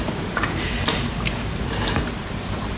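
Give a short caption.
A whole sea cucumber being bitten and eaten close to the microphone: scattered mouth noises and short clicks.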